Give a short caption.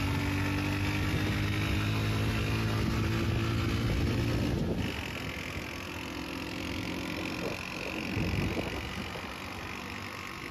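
Hero Honda CD100's 100 cc single-cylinder four-stroke engine running steadily while pulling a cargo trolley loaded with about 900 kg of cement bags. The engine note swells and fades as the bike passes, with a few abrupt jumps in level.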